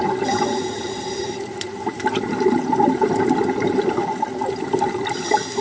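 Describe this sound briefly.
Underwater sound of scuba breathing.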